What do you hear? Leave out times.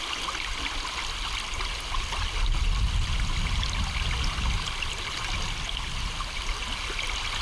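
River water flowing over rocks, a steady rushing.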